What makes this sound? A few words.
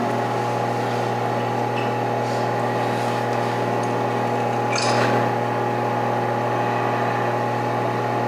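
electrical hum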